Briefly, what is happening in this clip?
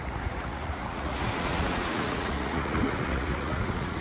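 Small waves washing up and drawing back on a coarse sand beach.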